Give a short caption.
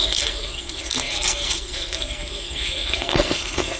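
Birds chirping, with scattered soft knocks of a boti blade chopping fish on a wooden board.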